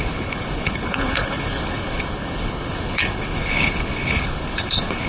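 Honeybees buzzing around an opened hive, the buzz swelling as bees fly close by. A few light clicks, and one sharp knock about three seconds in.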